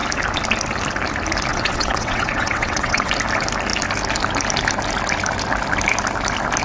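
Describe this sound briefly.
Thick duck and potato curry simmering in a pan: faint bubbling and spitting, a steady scatter of small pops.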